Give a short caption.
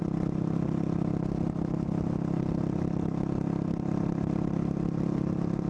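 Motorcycle engine running at a steady highway cruise with no throttle changes, heard from the bike's own camera over a steady rush of wind and road noise.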